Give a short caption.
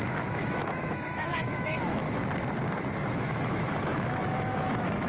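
Small motor scooter running steadily along a road, with wind buffeting the microphone throughout. Voices are heard over it at times.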